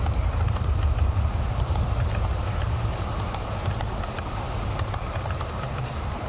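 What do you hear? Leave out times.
H0-scale model electric train running past on the layout.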